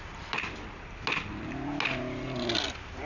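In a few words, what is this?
chopping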